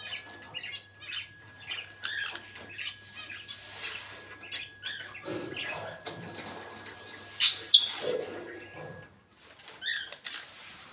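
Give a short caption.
African grey parrot calling: a busy run of squawks, whistles and chirps with pitch sliding up and down, some of it speech-like chatter, and a few loud shrill calls.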